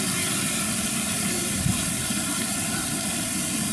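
Steady outdoor background noise: an even hiss with a low, uneven rumble, and one short knock a little under two seconds in.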